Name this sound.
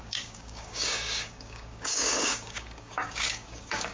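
spoon scraping bowl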